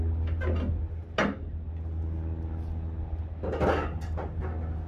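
Engine idling with a steady low hum, over which come two metal clanks: a sharp one about one and a half seconds in and a rougher clatter near four seconds.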